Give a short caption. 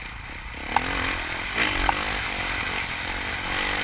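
KTM dirt bike engine revving up and down under load as it is ridden over loose rock, its pitch rising and falling with the throttle.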